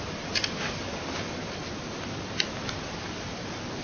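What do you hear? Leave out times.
Small plastic clicks and taps of a touchscreen handset and its hard black case being handled and fitted together.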